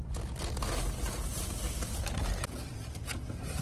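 Crinkling and rustling of takeout food packaging being handled, with scattered small clicks. A low rumble underneath stops about two-thirds of the way through.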